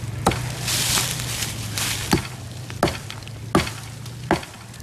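Handmade Danish-style flint stone axe chopping into a small tree trunk: about six sharp blows, the later ones coming roughly every three-quarters of a second.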